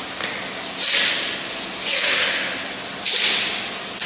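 Cavolo nero (Tuscan black cabbage) leaves being torn from their tough stems by hand: three short tearing sounds about a second apart, with a couple of light clicks.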